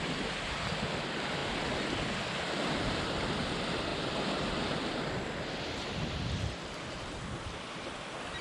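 Steady rush of water pouring through a dam and churning in the current below it, with wind buffeting the microphone in low gusts, the strongest about two-thirds of the way through.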